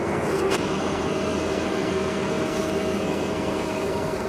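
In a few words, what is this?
excavator engine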